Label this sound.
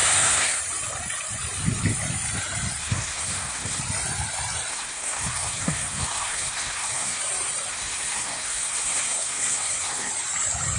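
fountain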